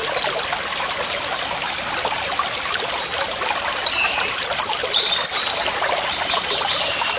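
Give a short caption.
Steady rush of a stream flowing over stones, with several short spells of high chirping and trills over it.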